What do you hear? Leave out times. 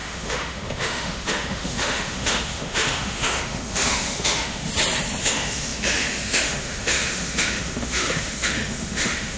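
Narrow-gauge steam locomotive hauling a train past.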